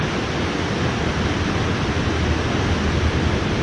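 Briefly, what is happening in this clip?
Creek water rushing steadily over rocks.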